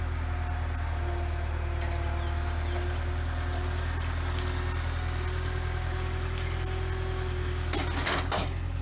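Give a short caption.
New Holland skid steer loader running steadily while it lifts a wall frame with its bucket, a low engine drone with a whine that shifts in pitch now and then.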